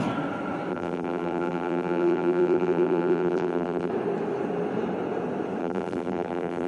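Korail 351000-series subway train running through a tunnel: steady rumble of wheels on rail with a motor whine that climbs slowly in pitch.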